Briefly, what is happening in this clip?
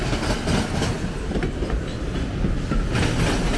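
Autorack freight cars rolling slowly past.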